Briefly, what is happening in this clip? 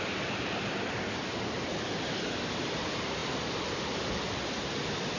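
Loud, steady rushing wind noise buffeting the microphone while riding a motorbike.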